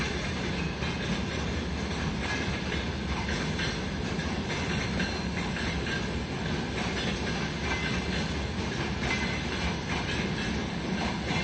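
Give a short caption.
Freight train of open gondola wagons rolling steadily past, its wheels clacking over the rail joints.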